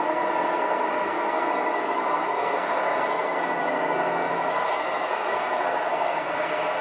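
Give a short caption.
Radio-controlled model MAN heavy-haul truck driving slowly under load, giving a steady mechanical hum and whine.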